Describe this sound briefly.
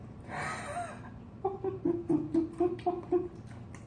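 A woman laughing.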